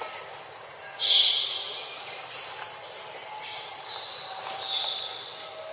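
Insects buzzing high and hissy. The buzz starts about half a second in, then swells and fades in four or five pulses.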